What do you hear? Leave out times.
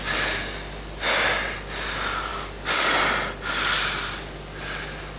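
A man breathing heavily through an open mouth.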